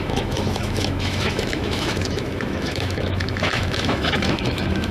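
Clear plastic shrink wrap crinkling and crackling as fingers pick at it and peel it off a cardboard box, in scattered small crackles with one sharper crackle a little over halfway through.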